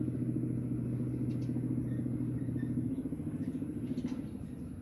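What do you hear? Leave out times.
A small engine running steadily.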